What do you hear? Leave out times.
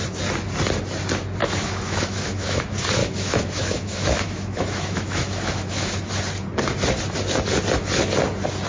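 Soaked cotton sweatshirt and sweatpants being rubbed and squeezed by hand: soft wet squelching and rustling with many small crackles, over a low steady hum.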